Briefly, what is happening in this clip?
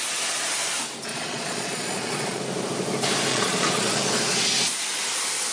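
Machinery of a PET bottle blow-moulding setup with its glowing preform heater: a steady air hiss over a low machine hum.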